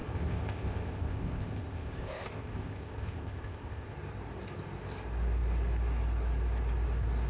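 Flat plastic basket-weaving strips clicking and rattling as they are handled and threaded through the weave. From about five seconds in, a loud low rumble joins and becomes the loudest sound.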